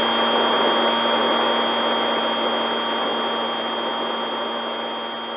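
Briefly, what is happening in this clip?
Bixler foam RC plane's electric pusher motor and propeller whining over rushing wind, picked up by the onboard camera.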